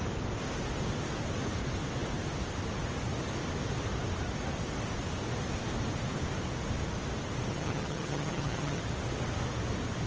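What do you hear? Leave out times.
River rapids rushing steadily, white water pouring and churning over a rocky drop.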